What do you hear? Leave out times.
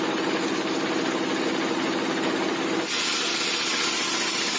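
Dompeng diesel engine running steadily under load, driving a homemade circular saw bench that rips lengthwise through timber with a loud, steady high hiss.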